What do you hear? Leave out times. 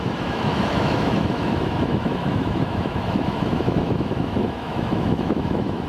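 Hokuriku Shinkansen train pulling out of the station and accelerating away along the platform, a steady rumble and rush of air as the cars run past.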